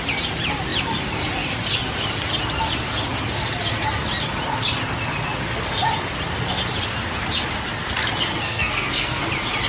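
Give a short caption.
Hands rubbing and squeezing raw octopus in a metal basin of salted water to scrub it clean.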